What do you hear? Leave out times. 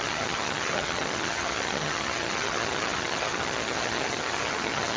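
A steady, even hiss with no distinct events, like static or rushing water.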